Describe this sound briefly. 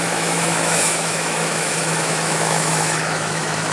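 Medical helicopter sitting on the ground after landing with its turbine engine running and rotor turning, a steady loud turbine whine and rotor noise with a low hum underneath.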